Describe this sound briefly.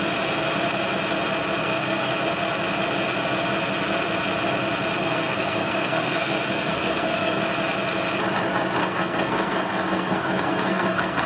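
Metal lathe running under power while a single-point threading tool cuts a thread on a steel shaft: a steady mechanical running with a constant whine.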